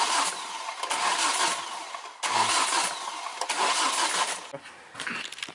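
Volvo five-cylinder engine being cranked over on the starter, in long runs with a brief break about two seconds in, then tailing off near the end. This is a no-oil-pressure crank test of the exhaust VVT hub, which is judged blown.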